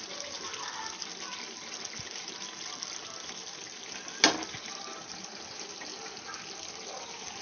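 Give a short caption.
Metal spatula scraping and knocking against a metal pan as chicken pieces in sauce are stirred, over a steady sizzle from the pan.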